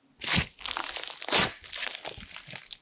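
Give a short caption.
Thick slime being squeezed, stretched and poked by hand.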